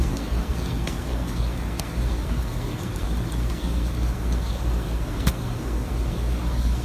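Outdoor ambience in falling wet snow: a steady low wind rumble on the phone's microphone, with scattered light ticks and taps and one sharper tick about five seconds in.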